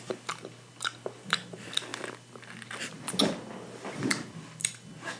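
A person chewing a chewy Lemonhead & Friends candy, with irregular short mouth clicks about three or four a second.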